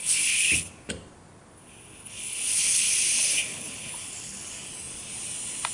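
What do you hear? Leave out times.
Compressed air hissing from a small pneumatic pressure regulator as its control is adjusted to balance a weighted air cylinder.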